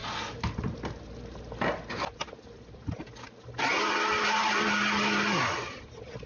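Countertop blender running in one short burst of about two seconds, partly puréeing hot potato soup, then fading as it is switched off. A few knocks and clicks from the jar being set on the base come before it, and a sharp knock comes after.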